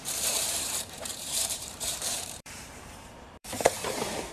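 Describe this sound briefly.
Handling sounds.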